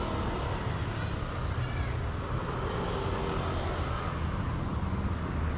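Steady road traffic noise, a continuous low rumble.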